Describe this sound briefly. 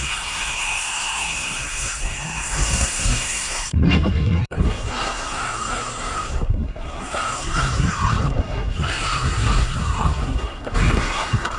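Fishing reel drag screaming as a hooked fish runs off line: a wavering whine with several overtones.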